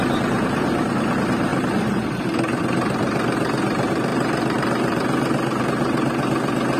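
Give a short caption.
A small motor running steadily with a fast rattle.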